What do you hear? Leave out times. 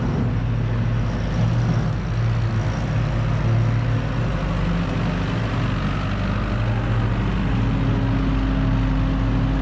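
Old Ford tractor's diesel engine running steadily, pulling and driving a feeder wagon that is putting out feed along a cattle barrier.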